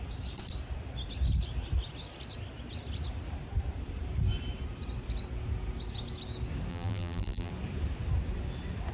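Outdoor morning ambience: small birds chirping in short bursts over a low rumble. Two sharp double clicks come about half a second in and again near the end.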